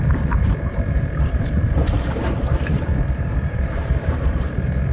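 Boat engine running steadily while the boat is underway: a steady hum over a low rumble.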